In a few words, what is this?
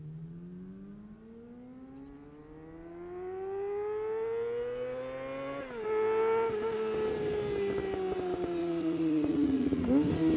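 motorcycle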